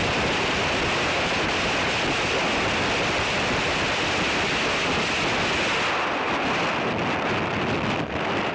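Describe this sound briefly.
Loud, steady rushing noise of a fast passenger train heard from its open coach door inside a rock tunnel: running noise of wheels on rails mixed with wind on the microphone, with a strong high hiss.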